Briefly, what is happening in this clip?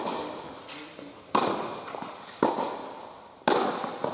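Tennis volleys.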